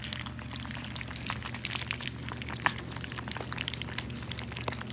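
A litter of four-week-old puppies lapping and slurping a runny blended puppy-food gruel from a tray: a busy, irregular patter of small wet smacks and clicks, one sharper smack a little before three seconds in.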